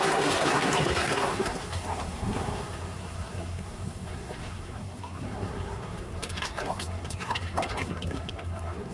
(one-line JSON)
{"title": "Rockport, MA, USA - Inside the Jetty", "date": "2012-05-26 15:05:00", "description": "I took a slight risk and placed my microphone recorder inside the rocks of the Jetty a little closer to the water. I didn't want to leave it for long.", "latitude": "42.66", "longitude": "-70.61", "altitude": "2", "timezone": "America/New_York"}